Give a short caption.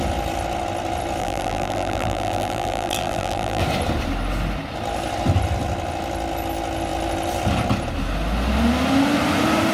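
Diesel engine of an Peterbilt 310 refuse truck with an Amrep automated side loader, running at idle with a few knocks.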